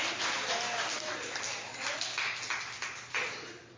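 A small congregation clapping in response to the preacher, irregular claps from several people with a few voices calling out, dying away near the end.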